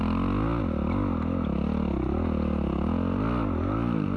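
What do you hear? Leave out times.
Dirt bike engine running while being ridden.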